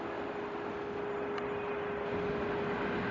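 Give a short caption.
Boeing 787-8 jet engines at takeoff power during the takeoff roll.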